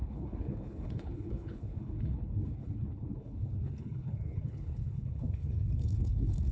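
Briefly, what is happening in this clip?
Car engine and tyre noise on a wet track, heard inside the cabin.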